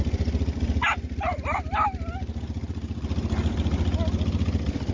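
Quad bike engine running steadily, with dogs giving several short, high yelps about a second in and a few fainter ones later.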